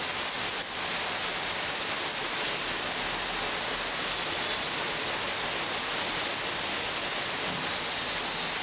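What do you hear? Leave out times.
Rain pouring steadily onto trees and leaves, an even, unbroken hiss.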